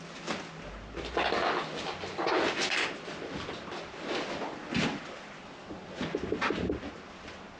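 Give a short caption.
Footsteps crunching over debris on a wrecked floor, in irregular bursts with a few sharp knocks.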